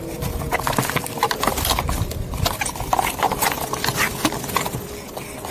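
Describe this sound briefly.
Irregular clicks and light knocks of multilayer plastic-aluminium pipes in foam insulation sleeves being handled and pushed into place.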